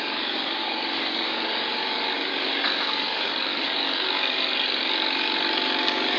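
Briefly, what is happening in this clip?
Air compressor running steadily for a paint spray gun.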